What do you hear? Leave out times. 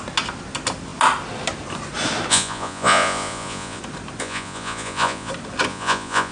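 A hand tool scraping and picking at orange residue on the parts of a car cassette player, giving irregular sharp clicks and short scratches.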